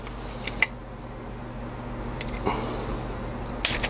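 Metal clicks and scrapes of a hand-held hole punch being worked into the thin metal top of a can to make pressure-relief holes, with a few sharp clicks spread through, the loudest near the end. A low steady hum runs underneath.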